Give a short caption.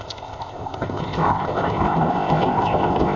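A scuba diver breathing underwater through a regulator.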